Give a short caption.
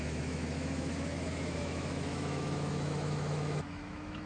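Caterpillar D7 bulldozer's diesel engine working under load as it pushes soil and rock.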